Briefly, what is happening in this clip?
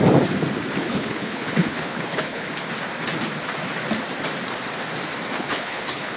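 Heavy hailstorm: a dense steady hiss of hail and rain pelting car bodies and the awning roof, full of sharp ticks of individual hailstones.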